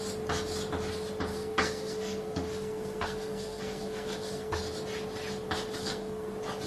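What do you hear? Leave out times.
Chalk scratching and tapping on a blackboard as a line of words is handwritten, in short irregular strokes, over a steady low hum.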